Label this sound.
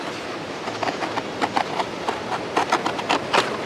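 footsteps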